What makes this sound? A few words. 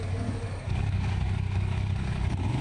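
motorcycle engine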